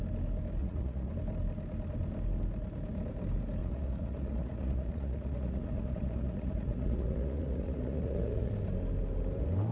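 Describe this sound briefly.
Suzuki Bandit 1200 drag bike's inline-four engine at full throttle, its pitch climbing again and again through the gears.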